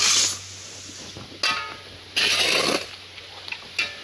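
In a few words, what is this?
shovel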